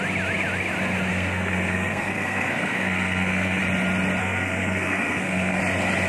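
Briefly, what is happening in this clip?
Kubota rice combine harvester's diesel engine and machinery running steadily as it cuts through the field, a loud continuous hum that swells and eases slightly.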